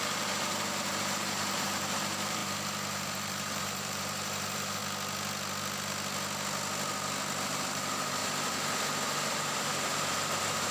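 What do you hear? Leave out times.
Marine diesel engines running steadily in a ship's engine room: a loud, unbroken drone with a steady whine on top.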